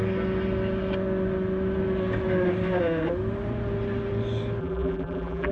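Motorboat engine running steadily with a droning whine. Its pitch dips briefly about three seconds in and then settles back.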